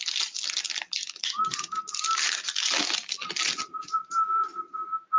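Foil trading-card pack wrapper crinkling and cards being handled, an irregular crackle. About one and a half seconds in, a steady high tone starts and holds with a short break through the rest.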